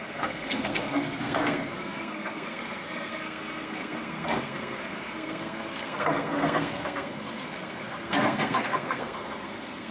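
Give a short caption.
Heavy diesel machinery running steadily while debris is moved, with irregular clanks and knocks of debris.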